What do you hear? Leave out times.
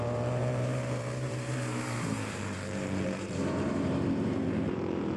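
Classic racing motorcycle engines running hard, their pitch rising and falling as the bikes accelerate, change gear and pass, with more than one engine heard at once.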